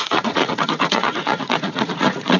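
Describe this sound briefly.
Serrated knife sawing through a plastic five-gallon water jug in quick rasping strokes.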